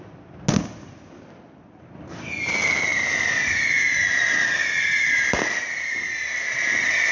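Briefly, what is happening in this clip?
Fireworks.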